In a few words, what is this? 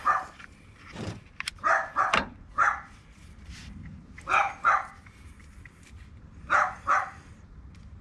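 dog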